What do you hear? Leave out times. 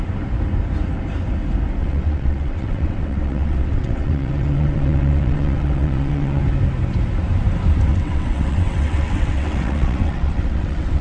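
Car driving at highway speed: a steady low road and engine rumble.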